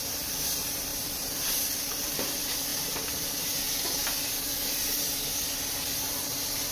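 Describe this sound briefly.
Compressed-air gravity-feed paint spray gun hissing as it sprays paint.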